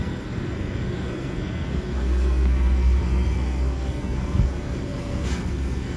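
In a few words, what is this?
tractor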